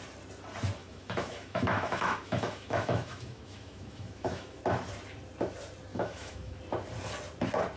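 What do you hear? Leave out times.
A spoon stirring thick chocolate cream in a metal mixing bowl, clinking and scraping against the bowl in irregular strokes.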